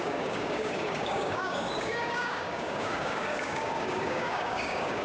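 Fencers' shoes squeaking and stamping on the piste during footwork, over the steady murmur of voices in a large, echoing hall, with a few sharp clicks.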